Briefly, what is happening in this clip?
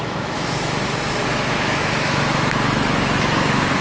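Passing engine noise.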